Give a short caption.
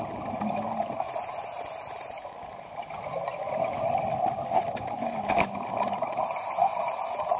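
Scuba diver breathing underwater through a regulator, with gurgling exhalation bubbles.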